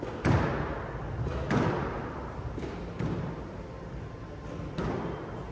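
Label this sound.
squash ball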